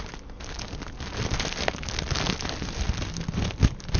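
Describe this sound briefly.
Crinkling and rustling of a cross-stitch kit's packaging being handled.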